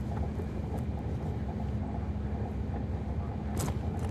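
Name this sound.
bus engine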